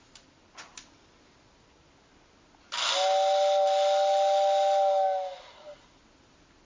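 Lionel 6466WX whistle tender's motor-driven air whistle blowing once for about two and a half seconds: an airy two-tone hoot that cuts off sharply. Earlier, a hiss fades away and a few light clicks sound.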